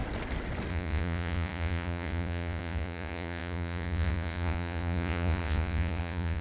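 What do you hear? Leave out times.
Wind buffeting the microphone.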